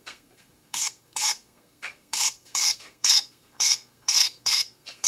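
Mercedes OM617 turbo-diesel injector nozzle popping on a hand-lever pop tester during an opening-pressure and spray test: a run of short, sharp hissing spray bursts, about two a second. The nozzle set it belongs to pops around 1700 PSI, below the roughly 2000 PSI that turbo injectors should reach.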